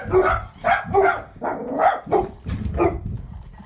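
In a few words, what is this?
dog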